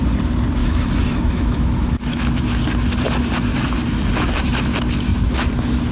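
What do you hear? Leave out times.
Plastic spoon scraping and prying into a pan of oven-baked cornstarch chunks, with faint scattered crunches and small clicks as pieces break. A steady low hum and rumble sits under it and is the louder sound.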